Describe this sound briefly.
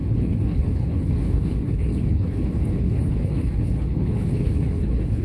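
Steady cabin roar of a jet airliner on its descent to land: engine and airflow noise heard from a window seat over the wing, loud and heavy in the low end.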